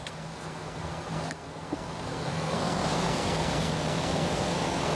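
Steady ventilation noise with a low hum, swelling louder over the first few seconds and then holding. A few light clicks come near the start and about one and a half seconds in.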